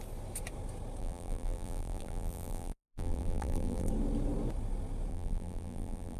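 Steady low rumble of a car's interior, with a few light clicks from makeup cases being handled; the sound drops out for a moment about two and a half seconds in.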